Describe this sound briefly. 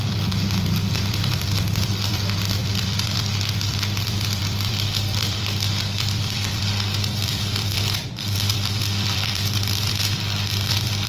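Stick (shielded metal arc) welding arc crackling and sizzling steadily as an electrode burns along a steel pipe joint, over a steady low hum.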